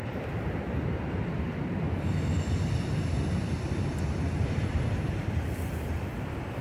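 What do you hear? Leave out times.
Freight train of autorack cars rolling past at a distance.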